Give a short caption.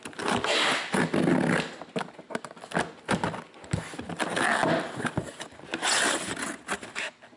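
Cardboard cases being handled and opened: irregular scraping and sliding of cardboard on the table, with knocks and rustling throughout.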